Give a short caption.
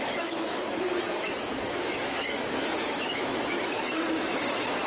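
Double-stack container train's freight cars rolling past at speed, steel wheels running on the rails with a steady, dense clatter.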